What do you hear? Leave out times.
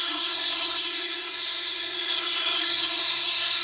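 Small electric power tool, such as a rotary tool or drill, running steadily as it works Tulsi wood for bead-making: a constant motor whine whose pitch wavers slightly now and then.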